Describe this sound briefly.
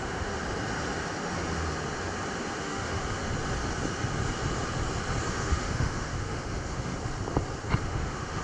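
Wind buffeting the microphone over the steady wash of ocean surf on a beach.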